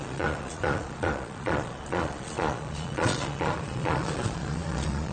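Sharp knocks in a steady rhythm, a little over two a second, ending a little past three and a half seconds in, followed by a low hum.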